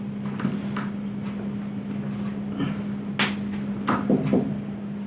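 Marker pen writing on a whiteboard: faint strokes with a few sharp clicks and taps of the tip about three and a half to four seconds in, over a steady low hum.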